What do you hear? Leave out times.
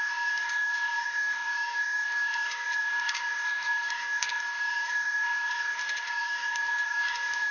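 Scattered faint clicks of a metal spoon and fork on a plate as someone eats, over a steady high-pitched hum.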